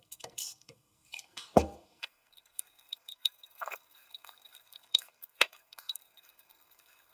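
Screwdriver working a stubborn, oil-soaked screw in a small metal ALDA housing: scattered light metallic clicks and scrapes, a few sharper ones, after a single thump about two seconds in.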